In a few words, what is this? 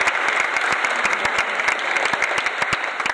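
applause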